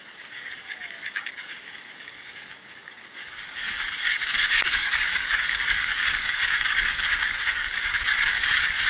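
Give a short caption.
A camera on a sled dog's harness, picking up the dog running: a steady scuffing, rubbing rush of gait and harness, with sharp clicks here and there.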